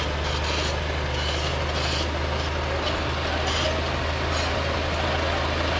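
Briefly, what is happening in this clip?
Heavy earth-moving machinery's diesel engine running steadily with a deep low hum.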